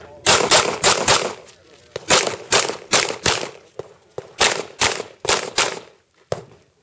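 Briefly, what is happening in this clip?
Semi-automatic pistol firing rapid strings of shots, in quick pairs and bursts of up to about six.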